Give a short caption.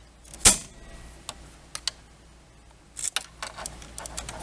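Scattered plastic clicks and rattles of hands working at the print carriage of a Canon Pixma MX922 inkjet printer.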